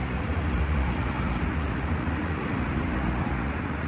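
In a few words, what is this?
ambience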